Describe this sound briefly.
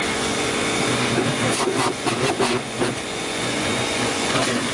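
A motor-driven machine running steadily, with a strong hiss over a low hum.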